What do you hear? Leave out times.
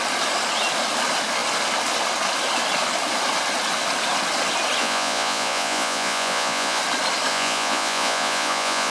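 Shallow stream running over a stony bed: a steady, even rush of flowing water.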